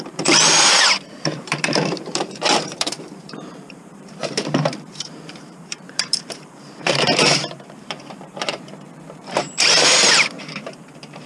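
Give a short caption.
Cordless drill driving screws out of TV circuit boards and sheet-metal shielding.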